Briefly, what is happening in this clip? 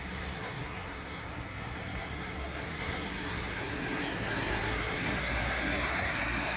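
Town street traffic noise, a steady low rumble.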